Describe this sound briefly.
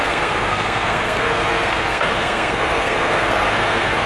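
Steady machinery noise with a faint hum and a few scattered light clicks.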